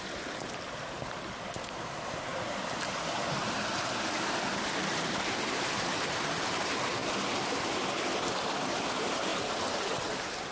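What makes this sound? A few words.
stream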